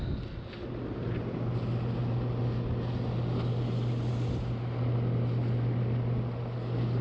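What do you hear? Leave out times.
Heat pump outdoor unit running after power is switched back on: a steady low hum with the rush of air from the freshly replaced condenser fan motor and blade.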